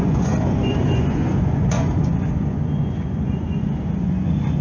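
A steady low mechanical hum, with one sharp click about two seconds in.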